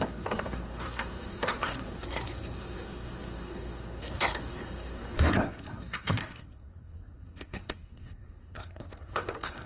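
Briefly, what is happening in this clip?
Objects being handled inside a refrigerator: a run of knocks, clinks and crinkling rustles.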